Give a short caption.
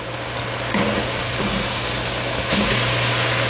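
Beef stew meat sizzling in hot oil in an enamelled cast-iron Dutch oven as it is lifted out with a wooden spoon.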